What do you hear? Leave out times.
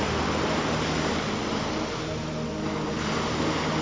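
Small waves washing up a sandy beach.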